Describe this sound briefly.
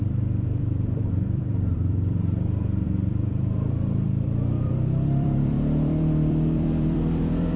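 Kawasaki KRX 1000 side-by-side's parallel-twin engine heard from on board.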